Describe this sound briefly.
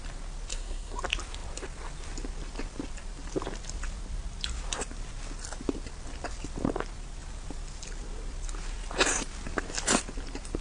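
Close-miked eating of soft cream cake with a metal spoon: scattered wet mouth clicks and spoon scrapes through the cream.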